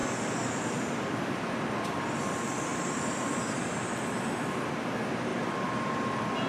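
Steady train noise. A high hiss fades out about a second in and comes back from about two and a half to four and a half seconds in.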